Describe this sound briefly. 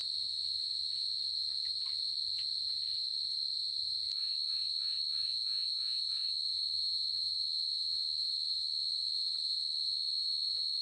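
Steady, high-pitched chorus of insects such as crickets or cicadas.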